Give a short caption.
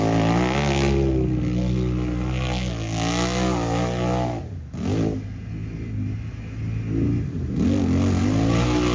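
ATV engine revving hard through deep mud, its pitch climbing and falling again and again as the throttle is worked, with mud spraying off the tires.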